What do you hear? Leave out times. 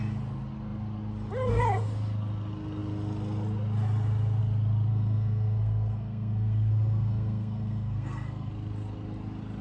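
A steady low mechanical hum, like a motor or engine running, swelling and fading slowly.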